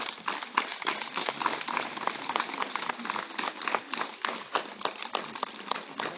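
Audience applause: many quick, irregular claps without a break.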